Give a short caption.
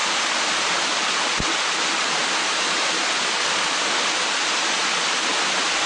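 A small waterfall spilling over a stone weir into a shallow rocky stream.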